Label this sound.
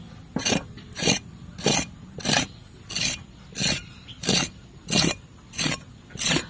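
cleaver scraping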